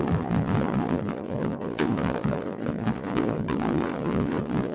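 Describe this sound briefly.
Many fireworks going off at once: a dense, unbroken crackle of pops and bangs with no let-up.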